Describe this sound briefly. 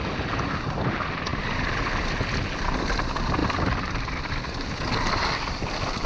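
Wind buffeting the microphone of a handlebar-mounted action camera on a fast mountain-bike descent, over the steady rumble of tyres on gravel and dirt, with scattered short rattles and knocks from the bike.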